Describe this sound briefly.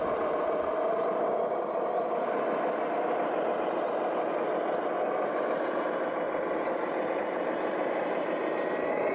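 Radio-controlled model heavy trucks driving, with a steady engine drone throughout.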